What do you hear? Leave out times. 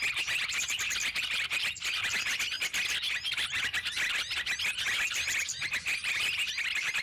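Lure recording of many yellow-vented bulbuls (trucuk) chattering at once: a loud, dense, unbroken mass of overlapping calls, played to draw the birds in.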